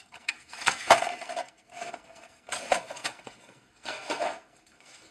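Plastic model-kit sprues and a cardboard kit box being handled and put away: a run of short clattering and rustling bursts, with a sharp click about half a second in.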